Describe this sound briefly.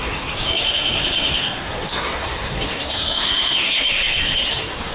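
A songbird singing faintly.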